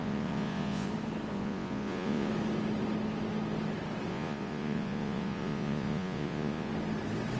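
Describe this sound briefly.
Heavy fire-truck engines running steadily with a low, even drone.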